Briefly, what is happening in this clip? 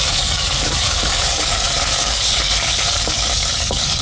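Fresh curry leaves and fennel seeds sizzling in hot oil in a clay pot, stirred with a wooden spatula that scrapes and taps now and then; the sizzle slowly dies down.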